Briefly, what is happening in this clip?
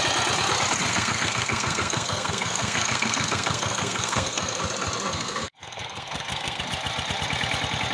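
Two-wheel walk-behind power tiller's engine running steadily with a rapid, even firing beat.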